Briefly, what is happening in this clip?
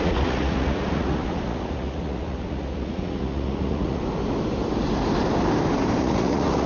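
Ocean surf breaking on a sandy beach.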